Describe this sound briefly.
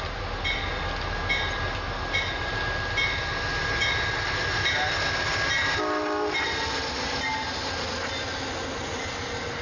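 Amtrak passenger train led by a P42DC diesel passing at speed on the next track: a locomotive bell rings steadily.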